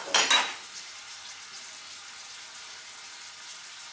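Bacon with cauliflower and chestnuts frying in a pan, a steady low sizzle throughout. About half a second in, a brief clatter of china plates and a fork on the counter.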